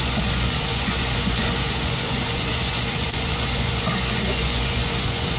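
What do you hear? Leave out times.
Cornmeal-coated summer squash slices sizzling and frying steadily in a cast iron skillet, with a few short clicks of a metal slotted spoon against the pan as the slices are turned.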